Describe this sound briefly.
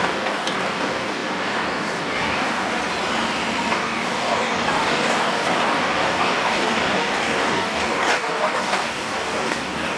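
Cat 352F excavator's 15.2-litre Cat C15 ACERT diesel engine running under load while it loads demolition rubble into a dump truck. Rubble crashes and clatters into the steel truck bed.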